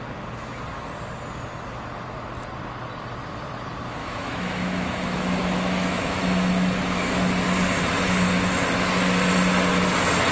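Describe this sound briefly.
CrossCountry Class 170 Turbostar diesel multiple unit passing close.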